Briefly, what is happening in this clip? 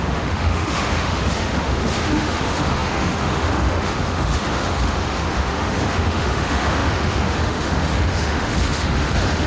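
Freight train of tank cars rolling past: a steady rumble of steel wheels on the rails, with occasional sharp clicks and clacks as the wheel trucks pass.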